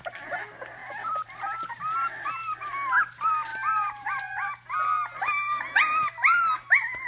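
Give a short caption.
A litter of young Rottweiler puppies whining and squealing together in many overlapping high-pitched cries that rise and fall, over a steady low hum.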